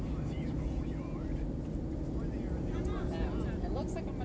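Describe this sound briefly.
Steady road and engine noise inside the cabin of a moving car.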